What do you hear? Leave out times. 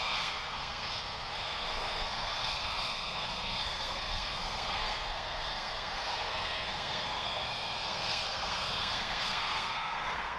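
Airbus H135 P3 helicopter's twin Pratt & Whitney PW206B3 turboshaft engines running steadily on the pad after landing: a constant turbine whine over a loud rush.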